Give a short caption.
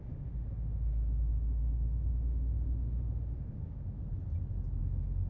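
MAN lorry's diesel engine and road noise heard from inside the cab as the truck pulls up to speed, the engine note dipping and shifting briefly a few times as it changes up through the gears.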